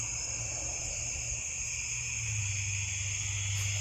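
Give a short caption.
Evening chorus of crickets and other insects: a steady high-pitched ringing at two pitches.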